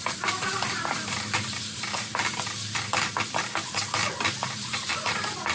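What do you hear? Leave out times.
Wooden spatula stirring and scraping pieces of meat around a metal wok, with frequent irregular scrapes and taps against the pan over a steady sizzle of frying.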